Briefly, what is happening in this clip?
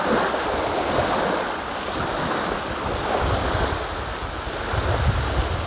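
Small lake waves washing steadily onto a sandy shore, with gusts of wind rumbling on the microphone.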